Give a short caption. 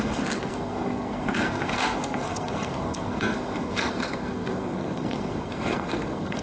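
Flat-nose pliers clicking lightly against the tinplate body of a Hornby 0 gauge clockwork locomotive as a bent post is straightened: a scattering of small metallic clicks.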